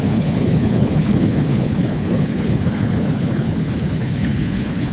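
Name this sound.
surf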